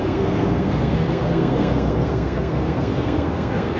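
Steady low rumble of background noise in a large exhibition hall, with no single sound standing out.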